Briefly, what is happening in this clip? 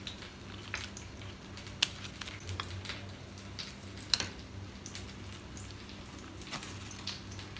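Kitchen scissors snipping through a cooked banana-leaf parcel and its banana-fibre ties on a steel plate, with soft crinkling of the oily leaves as they are peeled back. The snips and crinkles come as scattered sharp clicks, over a faint steady low hum.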